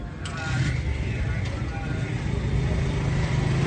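A vehicle engine running as a low, steady rumble that comes up about half a second in, with faint voices over it.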